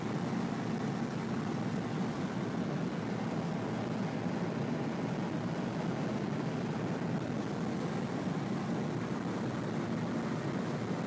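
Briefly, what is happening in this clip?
MG TF roadster driving at highway speed: a steady, loud rush of wind and road noise over the drone of its four-cylinder engine.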